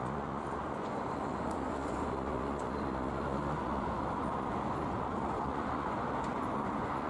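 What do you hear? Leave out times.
Steady road traffic noise from cars and buses passing.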